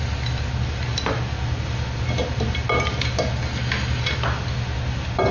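Light taps, knocks and clinks of glazed ceramic pieces and a small plastic water pump with tubing being handled and fitted together. The loudest knock comes about three seconds in and another just before the end, over a steady low hum.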